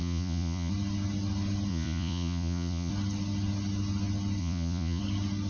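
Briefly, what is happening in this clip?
A loud, steady low hum of a motor or electrical source, holding one unchanging pitch.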